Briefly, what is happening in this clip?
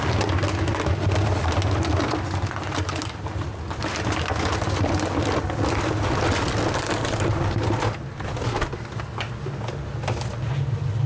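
Flour poured from a paper sack into a large stainless-steel mixing kettle.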